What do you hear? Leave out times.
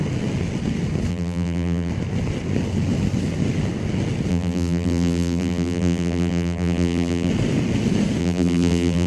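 Touring motorcycle riding at steady road speed.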